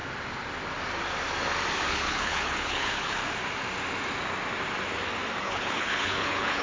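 Steady rumble and hiss of road traffic, swelling slightly about two seconds in.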